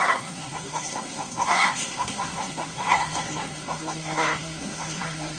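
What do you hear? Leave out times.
Domestic poultry calling.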